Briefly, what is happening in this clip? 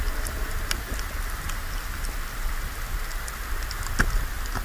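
Underwater ambience picked up by a submerged camera: scattered sharp clicks and crackles over a steady low rumble of water moving past the housing.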